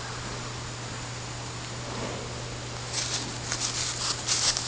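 Steady low hiss, then from about three seconds in a run of loud, crackling rustles right at the microphone as a horse's coat brushes against the camera.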